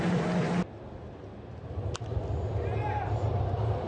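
Ballpark crowd noise, with one sharp crack of a bat hitting a foul ball about two seconds in. The crowd gets louder after it.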